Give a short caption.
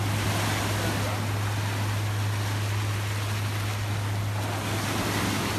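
Ocean surf breaking and washing through the shallows, an even rushing, under a steady low hum.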